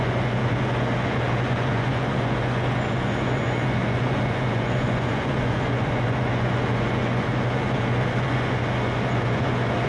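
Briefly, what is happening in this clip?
Diesel power unit of a Vermeer D500x500 horizontal directional drill running steadily under hydraulic load while the rig's hydraulic legs slowly raise and tilt it. It is a constant low drone that does not change.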